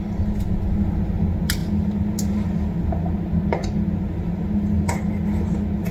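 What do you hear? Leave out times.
Scattered small plastic clicks and taps as a GoPro action camera is handled and fitted into a shoulder-strap clip mount, over a steady low hum.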